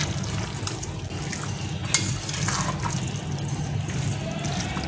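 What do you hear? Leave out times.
Wooden spoon stirring chunks of beef through a thick yogurt-and-spice marinade in a stainless steel bowl.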